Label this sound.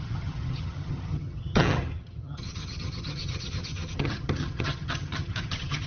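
knife sharpener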